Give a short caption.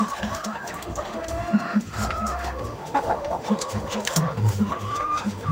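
A flock of laying hens clucking and calling, with many short calls overlapping.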